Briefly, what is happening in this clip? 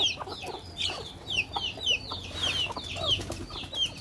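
A flock of chickens calling continuously as they feed. A steady stream of quick, high, falling chirps runs over lower clucking.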